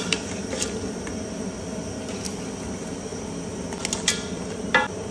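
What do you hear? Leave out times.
Crabs being stirred with a wooden spatula in a pot of frying garlic: scattered clicks and knocks of shell and spatula against the aluminium pot over a steady sizzling hum.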